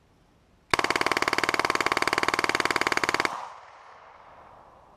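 M11/9 9mm submachine gun firing one long full-auto burst of about two and a half seconds, a very rapid, even string of shots that empties its 50-round Zmag magazine non-stop without a stoppage. It starts about a second in and cuts off abruptly, with a fading echo after.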